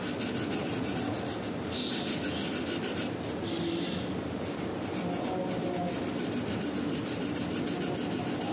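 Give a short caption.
Red coloured pencil shading on paper.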